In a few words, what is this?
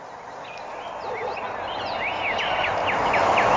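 bird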